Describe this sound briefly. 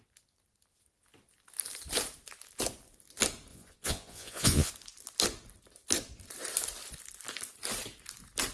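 Thick slime speckled with coloured bits being squeezed, pressed and stretched by hand, giving a dense run of sticky clicks and small pops as it pulls apart and trapped air is pressed out.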